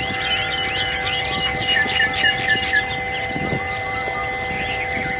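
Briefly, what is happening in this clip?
Wild bird and insect sounds: several birds chirping and calling.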